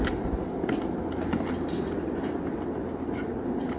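A handful of faint, irregular clicks from the buttons of a LiftMaster garage door opener wall control being pressed, over low room tone.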